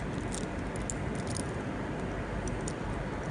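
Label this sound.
jewellery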